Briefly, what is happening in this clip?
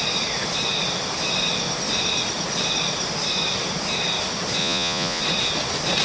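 Tropical forest ambience.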